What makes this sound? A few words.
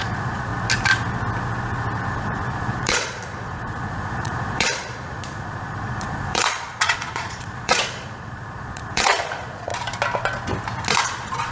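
air pistol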